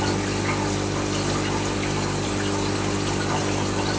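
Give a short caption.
Reef aquarium's water circulation: a steady trickling, pouring water sound over a constant low hum from its pumps, with a few faint ticks.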